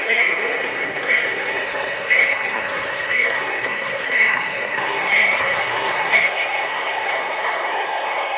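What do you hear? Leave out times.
HO scale model diesel locomotive's DCC sound decoder playing through its small speaker.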